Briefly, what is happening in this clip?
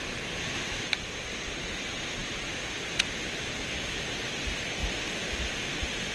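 Steady rushing of water pouring over a small stepped concrete spillway.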